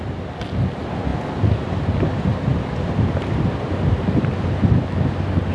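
Wind buffeting the microphone in uneven gusts, over a low steady hum from the sand barge's engine.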